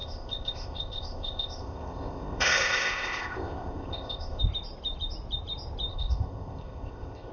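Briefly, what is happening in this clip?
Great spotted woodpecker drumming on a power-line pole.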